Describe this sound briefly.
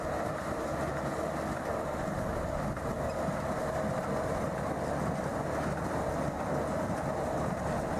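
A John Deere tractor running steadily as it pulls a small square baler that is baling hay, the baler and stacker working behind it. The sound grows louder as the outfit draws closer.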